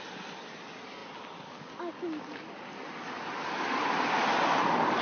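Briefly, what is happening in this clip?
A car driving past on the road.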